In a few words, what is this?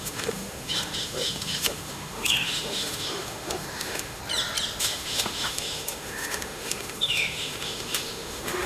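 birds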